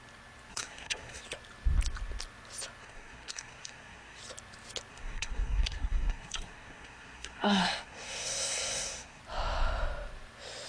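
Small wet mouth clicks from chewing and finger-licking with a few low thumps, then three or four long breathy hisses through the mouth in the second half, as the eater breathes through the burn of very spicy chicken wings.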